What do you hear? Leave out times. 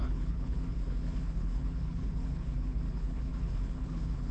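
Small motorboat's engine running steadily at a slow cruise, a low hum that holds one pitch, over the noise of water around the hull.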